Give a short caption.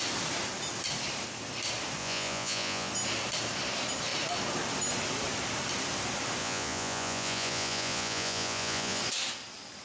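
A hydraulic ram's pump runs with a steady hiss while pressing a steel pin into a brace connection, with a few sharp metal clicks.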